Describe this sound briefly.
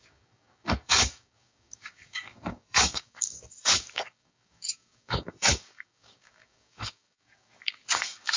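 A long-handled shovel digging into dry, hard-packed dirt as hard as concrete.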